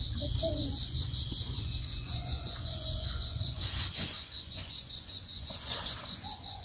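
Insects chirring steadily with a fast, even pulse. A brief rustle comes about four seconds in.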